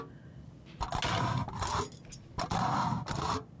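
Fork tines punching through aluminium foil stretched over a bowl: a run of sharp, crinkly pops, several in a row about every half second, starting about a second in.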